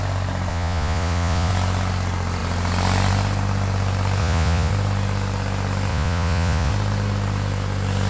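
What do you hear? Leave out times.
Farm tractor engine running steadily.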